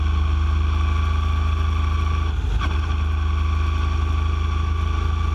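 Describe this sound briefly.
Steady engine and road noise of a vehicle cruising along a highway: a strong low rumble with a whine that slowly rises in pitch.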